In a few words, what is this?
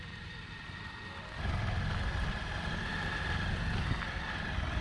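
motorcycle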